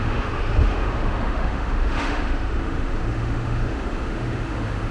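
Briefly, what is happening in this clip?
City street traffic: a steady low rumble of car and bus engines passing.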